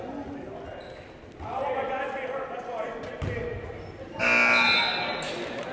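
Gym scoreboard horn sounding once, a steady buzz of about a second, calling a substitution during the dead ball after a foul. Voices and a bouncing basketball carry on around it.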